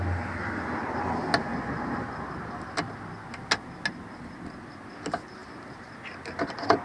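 Several sharp, irregular clicks and taps of a metal ruler being worked into the gap around a car's closed fuel filler door, trying to force the electric fuel door latch open without battery power, over a steady low background noise.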